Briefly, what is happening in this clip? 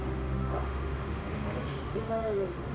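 A motor vehicle engine running close by on the street, a steady low hum, with indistinct voices over it.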